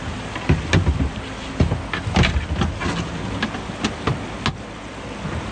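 Steady rush of moving river water with a run of sharp, irregular knocks and clunks from about half a second in to about four and a half seconds in, the sound of a kayak and its gear being knocked about while paddling through.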